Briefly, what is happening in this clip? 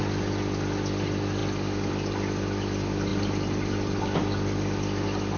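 Reef aquarium running: a steady hum from its circulation pumps, with water trickling and faint small pops throughout.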